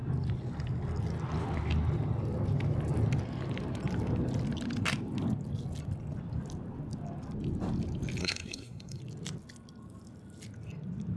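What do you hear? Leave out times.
Juicy braised chicken leg being torn apart by bare hands: wet squelching and tearing of skin and meat.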